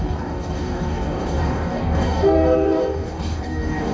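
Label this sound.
diesel locomotive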